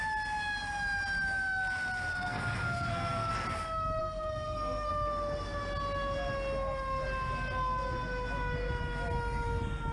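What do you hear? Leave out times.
Mechanical fire-truck siren winding down.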